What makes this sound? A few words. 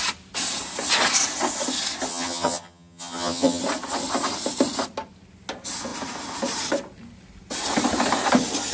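air gun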